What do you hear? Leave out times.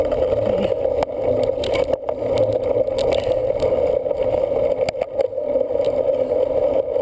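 Steady rushing noise of a bicycle being ridden hard in a cyclocross race, wind on the microphone and tyre rumble, with scattered knocks and rattles over rough ground.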